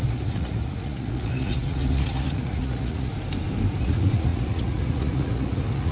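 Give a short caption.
Steady low rumble of a car driving, heard from inside the cabin: engine and tyre noise on a wet road.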